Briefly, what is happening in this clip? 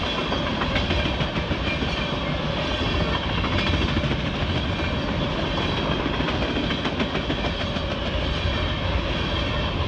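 Freight train cars rolling past on steel wheels, a steady, continuous rail noise.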